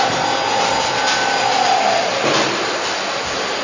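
Car assembly line machinery running: a steady mechanical hum with a faint whine that rises and then falls over the first two seconds or so, and a few light clicks.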